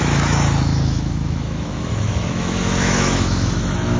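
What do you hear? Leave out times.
A group of motorcycles, among them a KTM Duke and a TVS Apache RR 310, riding past one after another. Each engine note swells as the bike comes up and fades as it goes by, about four passes in all, with the engine pitch rising and falling.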